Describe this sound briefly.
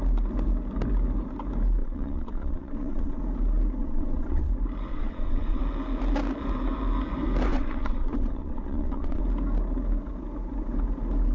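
Fat bike riding over a packed-snow trail: a steady low rumble of the wide tyres rolling.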